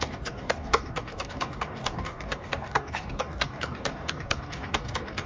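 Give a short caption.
Small lidded glass jar of water and syrup shaken hard by hand.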